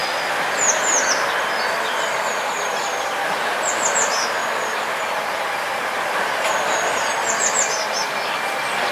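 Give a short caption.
Small birds chirping and trilling in short high phrases, again and again, over a steady background hiss.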